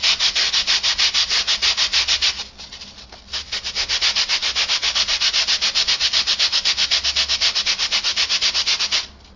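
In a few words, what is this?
sandpaper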